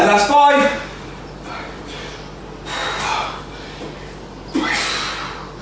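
A short voiced grunt of effort in the first second, then heavy breathing with a few breaths out, from a person working through a set of dumbbell exercises.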